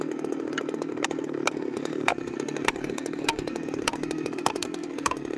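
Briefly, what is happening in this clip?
A chainsaw cuts under load into very hard dead bloodwood, its engine pitch wavering.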